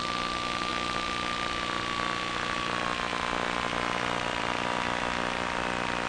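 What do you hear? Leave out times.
Electric motor and propeller of a radio-controlled FPV airplane running, with a whine that slides slowly down in pitch as the throttle is pulled back from high power for a descent.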